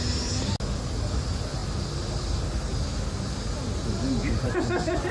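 Steady outdoor background hiss, broken by a brief dropout just under half a second in, with people talking briefly near the end.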